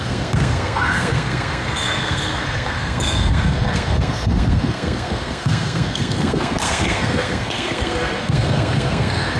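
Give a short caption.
Basketball game in a large gym: a ball bouncing on the hardwood court at irregular intervals, with indistinct shouts from players and onlookers and a few short high squeaks.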